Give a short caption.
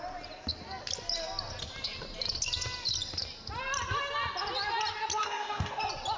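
Women's basketball game sound in an arena: a basketball bouncing on the hardwood court amid players' and bench voices calling out.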